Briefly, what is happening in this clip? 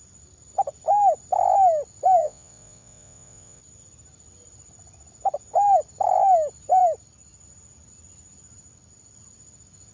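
Spotted dove cooing.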